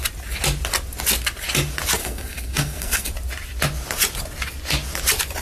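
Kipper fortune-telling cards being dealt one at a time onto a lace-covered table, each laid down with a light snap about once a second, with softer card rustles in between.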